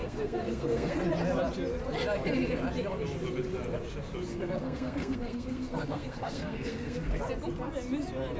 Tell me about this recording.
Students waiting in a very long line, in a sandwich shop.